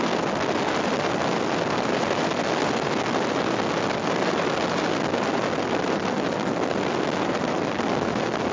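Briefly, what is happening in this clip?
Helicopter in flight, heard from on board.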